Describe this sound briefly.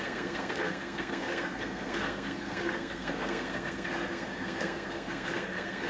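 Hand-cranked plastic rotary food chopper turned steadily, its gears and blades giving a continuous rattling whir as they chop vegetables.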